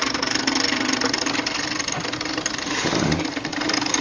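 Small stepper motor turning a sonar sensor back and forth through Lego gears, a steady hum.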